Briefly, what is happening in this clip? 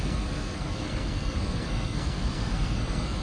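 Steady low rumble of a car's engine and tyres on a rain-soaked road, heard from inside the cabin, with a few faint ticks.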